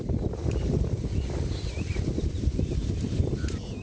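Low, gusting rumble of wind buffeting the microphone, with a few faint bird chirps.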